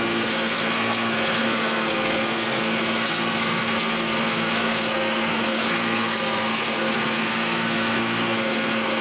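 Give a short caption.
John Deere 8100 tractor's six-cylinder diesel engine running steadily under load while pulling a disk ripper through the ground, heard from inside the cab. Its pitch and loudness hold constant throughout.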